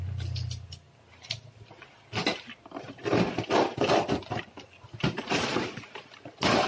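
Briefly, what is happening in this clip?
Cardboard packaging being handled while a flat-pack table is unpacked: irregular rustling and scraping of cardboard, with knocks and clicks as panels and parts are shifted in the box.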